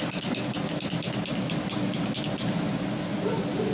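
A quick, uneven run of faint, sharp clicks, about six a second, that stops under three seconds in, leaving faint room tone.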